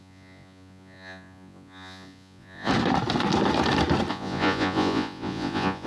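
Near quiet at first; about two and a half seconds in, a paper gift bag starts rustling and crinkling loudly as a hand rummages around inside it.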